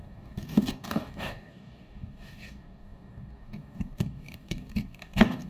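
Kitchen knife cutting through a raw fennel bulb on a plastic cutting board: crisp cuts and knocks of the blade on the board, a quick cluster about half a second in and then single cuts, the loudest two near the end.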